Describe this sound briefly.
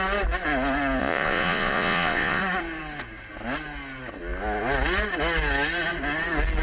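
KTM 125 two-stroke enduro motorcycle engine, heard from on board, revving up and dropping again and again as the rider works the throttle and gears over rough dirt.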